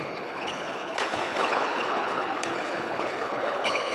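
Badminton rally on a hard court: two sharp racket hits on the shuttlecock about a second and a half apart, the first the loudest. Short, high squeaks of court shoes on the floor come in between.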